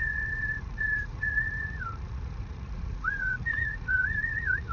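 A man whistling a tune in short held notes with slides between them, pausing for about a second midway before carrying on. Under it is the low rumble of the truck's engine in the cab.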